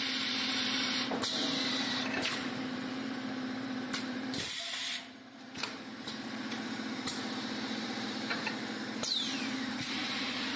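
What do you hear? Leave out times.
Automatic air fryer paper liner forming machine running: a steady motor hum under repeated clanks and knocks from the press, with patches of hiss and a few short falling squeaks.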